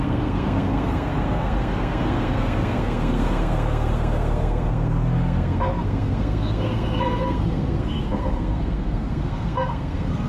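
Street traffic of motorcycles and a bus passing close, engines running, one engine note rising around three and a half seconds in. Several short horn beeps come in the second half.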